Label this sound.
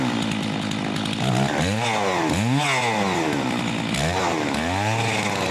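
chainsaw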